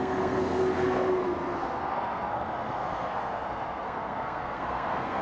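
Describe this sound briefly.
Steady dual-carriageway traffic noise from passing cars and lorries.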